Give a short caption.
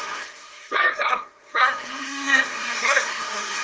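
A dog whining and yelping: long drawn-out cries that slide up and down in pitch, alternating with runs of short, quick yips.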